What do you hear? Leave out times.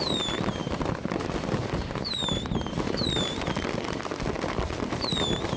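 A pit packed with many kinds of Diwali firecrackers going off at once.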